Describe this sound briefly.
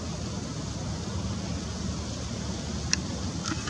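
Steady low outdoor rumble and hiss, with a few faint clicks.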